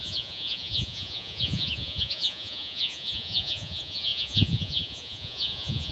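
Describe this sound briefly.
A flock of small birds chirping over one another in a dense, unbroken chatter of short high chirps. Low thumps come now and then underneath.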